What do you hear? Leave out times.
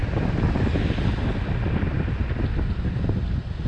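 Wind buffeting the microphone of a camera on a road bike descending fast, a steady, loud rumbling rush.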